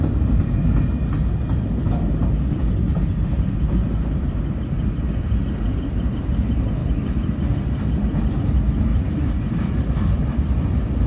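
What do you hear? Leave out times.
Freight cars of a long mixed freight train rolling past: a steady rumble of steel wheels on rail.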